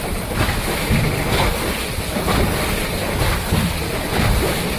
三星鄉大隱村, Yilan County - Waterwheel
Waterwheel, Hydro, Small village, Traffic Sound
Sony PCM D50+ Soundman OKM II